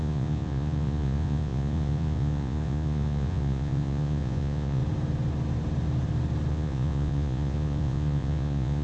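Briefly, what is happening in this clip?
Aircraft engine droning steadily and evenly, heard from inside the cabin.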